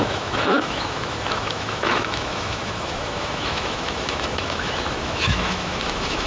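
A few short, scattered handling noises, rustles and light knocks, with a low thump about five and a half seconds in, over a quiet outdoor background.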